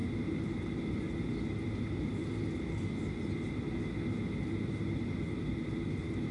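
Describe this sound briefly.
Jet airliner's engines running at idle, heard from inside the passenger cabin.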